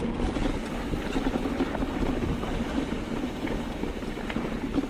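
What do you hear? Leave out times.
Mountain bike being ridden: a steady rumble of wind on the microphone and tyre noise, with scattered light clicks and rattles.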